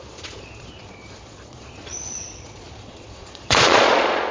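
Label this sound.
shotgun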